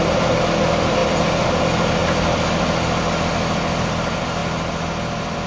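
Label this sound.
crane engine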